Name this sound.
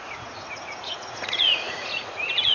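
locomotive horn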